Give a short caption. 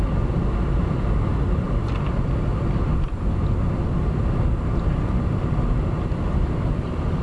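Steady low rumble of road and engine noise heard from inside a moving car's cabin.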